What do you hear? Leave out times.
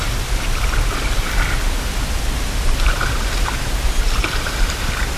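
Canoe being paddled on a lake: water swishing and gurgling around the paddle and hull in short repeated patches, over a steady low wind rumble on the microphone, with a few light knocks.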